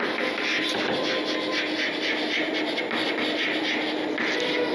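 Chalk writing on a chalkboard: a run of quick scratchy strokes, with a few sharp taps where the chalk strikes the board.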